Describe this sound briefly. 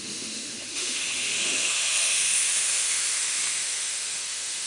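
N gauge model train running on KATO Unitrack.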